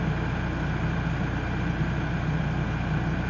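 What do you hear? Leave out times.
An engine idling steadily, its pitch and loudness unchanging throughout.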